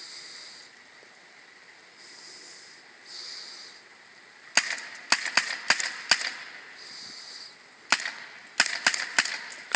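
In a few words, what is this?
paintball gun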